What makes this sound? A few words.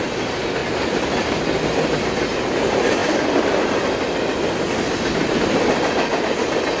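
train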